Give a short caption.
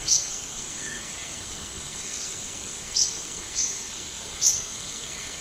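Forest ambience: a steady, high-pitched insect drone.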